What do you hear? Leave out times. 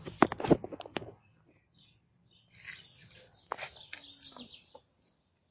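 Dry leaves crackling and rustling as cats scuffle over a dead bird and one snatches it up, in two bursts of sharp crackles. Small birds chirp faintly in between.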